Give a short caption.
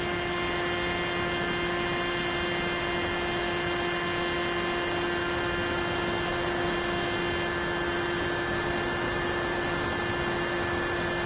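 Bixler 2 RC plane's brushless electric motor and propeller running in flight, heard from the onboard camera as a loud, steady whine at nearly constant pitch.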